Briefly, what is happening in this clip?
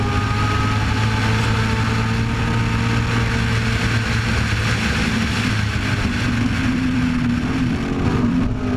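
1965 Shelby Cobra's V8 at racing speed, heard from on board the open car.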